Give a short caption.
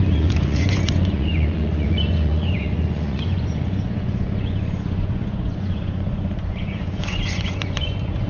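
Songbirds chirping in short, sometimes gliding calls over a steady low rumble that slowly fades, with a few sharp clicks.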